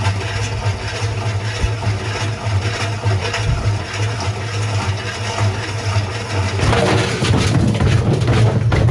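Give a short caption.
Whirlpool front-loading washing machine running with a large stone in its drum.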